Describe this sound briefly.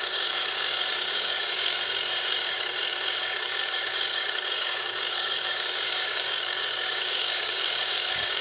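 Huina RC wheel excavator's small electric motors and plastic gearboxes whirring as the boom, arm and bucket move and the upper body slews, the sound shifting and briefly stopping as one function ends and another starts.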